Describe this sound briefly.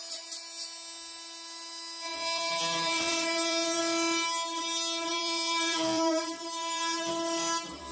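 Cordless oscillating multi-tool running with a steady pitched buzz.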